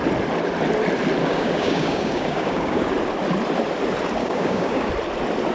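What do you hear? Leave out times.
Fast, shallow river water rushing over rocks close by, a steady rush with no breaks.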